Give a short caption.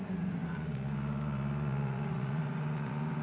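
The diesel engine of a 1967 Brockway 459 truck, just started, running and revved up and down several times, with steadier running between the revs.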